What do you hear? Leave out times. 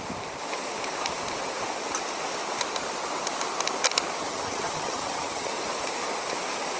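Steady rushing of falling water from a nearby waterfall, with scattered light clicks and a few brief low rumbles.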